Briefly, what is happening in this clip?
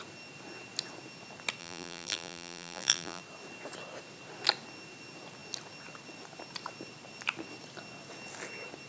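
Scattered sharp, wet mouth clicks and smacks from eating an ice pop.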